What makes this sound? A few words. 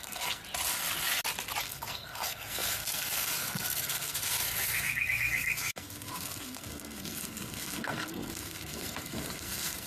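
spoon scraping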